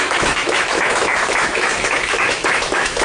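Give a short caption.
Audience applauding, many hands clapping together.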